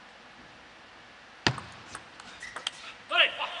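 A short table tennis rally in a large hall: a loud, sharp hit about one and a half seconds in, then several quick clicks of the plastic ball off bat and table, and a brief shout near the end as the point is won.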